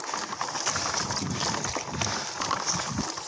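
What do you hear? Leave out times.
Mountain bike rattling and thumping as it rolls over a bumpy grass-and-dirt trail.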